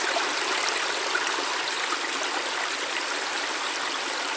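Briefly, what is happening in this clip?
Small forest brook babbling steadily over stones, with a few faint knocks here and there.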